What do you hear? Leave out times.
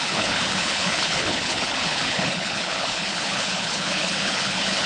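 Ballast hopper wagons rolling slowly while dumping crushed stone ballast from their bottom chutes onto new track: a steady, loud hiss of pouring stone.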